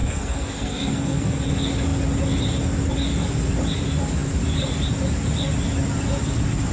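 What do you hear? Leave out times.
Insects chirping at dusk.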